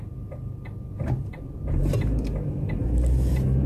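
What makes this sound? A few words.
car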